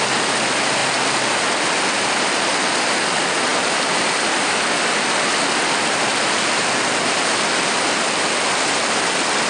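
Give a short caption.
Steady rush of river water, with small waves washing against the bank.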